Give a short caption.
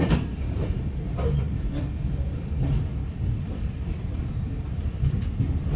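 Passenger train running, heard from inside the coach: a steady low rumble with scattered clicks and knocks as the wheels pass over rail joints.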